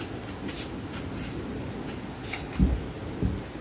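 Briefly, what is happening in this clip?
A pen scratching faintly on paper in many short strokes as numbers and brackets are written.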